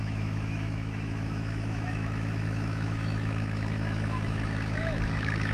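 Deutz-Fahr 50 tractor's diesel engine running steadily under load while pulling a disc harrow, growing slightly louder as it comes closer.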